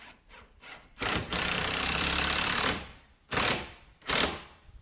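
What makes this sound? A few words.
drill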